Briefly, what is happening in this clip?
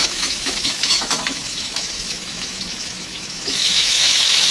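Onion and garlic frying in hot oil in a stainless steel wok, with a metal spatula scraping and clicking against the pan as they are stirred.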